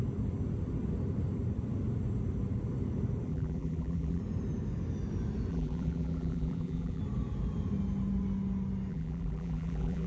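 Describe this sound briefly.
Boeing 717-200's rear-mounted Rolls-Royce BR715 turbofan running, heard through the cabin wall as a steady low hum with a high whine.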